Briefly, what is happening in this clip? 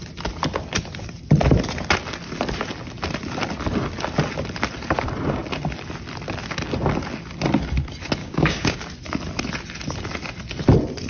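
Chalk being crushed and crumbled by hand: dense crackling and crunching.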